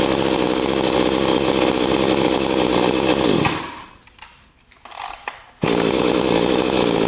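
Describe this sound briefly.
A Maruyama 31 cc two-stroke top-handle chainsaw starts and is held at high revs.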